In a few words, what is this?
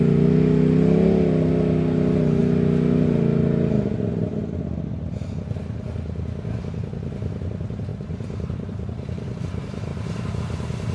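UTV engine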